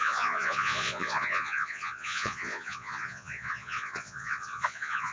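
A large flock of broiler chickens clucking, a steady chatter of many short calls overlapping at once.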